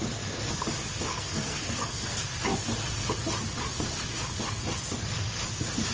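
Cauliflower and peas frying in a non-stick pan, sizzling with a steady hiss while a wooden spatula stirs the masala through them in frequent light scraping strokes.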